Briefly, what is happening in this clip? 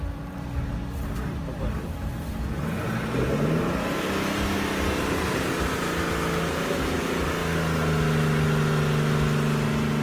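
Isuzu Trooper's engine idling steadily.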